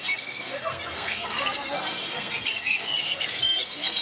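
Dense chorus of many birds calling at once: a constant mass of high, quick chirps and squeals with a few lower calls mixed in.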